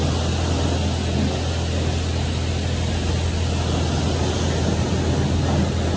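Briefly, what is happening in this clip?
Self-serve car wash pressure wand spraying water onto a pickup truck: a steady hiss of spray over a constant low hum.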